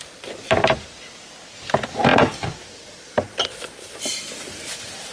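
Plastic knocks and clatter as black plastic levelling wedges are shifted about in a camper van's rear storage, with the loudest knock about one and a half seconds in.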